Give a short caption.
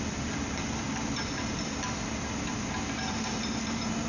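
Light metallic clinks and jingles from the hoist chains and rigging as a suspended screw compressor casing is guided by hand.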